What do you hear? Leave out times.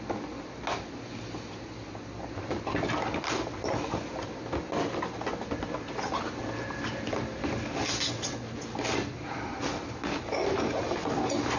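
A clamp light and its cardboard box being handled and unpacked. Scattered sharp knocks and taps.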